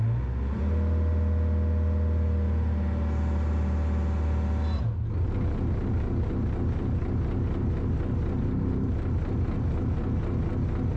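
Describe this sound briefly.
Yanmar mini excavator's diesel engine running under throttle while its hydraulic pump loads against dead-ended test hoses. Its note and hiss shift each time the travel lever is worked.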